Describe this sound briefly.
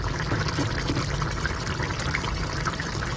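Crab curry bubbling at a simmer in a pan, a steady liquid bubbling with faint small pops.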